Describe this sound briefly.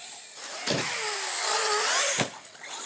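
Brushless electric motor and drivetrain of an Arrma Typhon 6S RC truggy, geared on a 12-tooth pinion, whining up and down in pitch as it is throttled on and off. Tyres scrabble on dirt.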